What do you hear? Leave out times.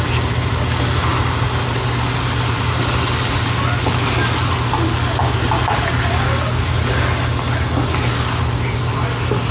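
Quail pieces sizzling in a pot of fried onion-and-spice masala for quail bhuna, stirred with a wooden spatula that knocks and scrapes against the pot a few times. A steady low hum runs underneath.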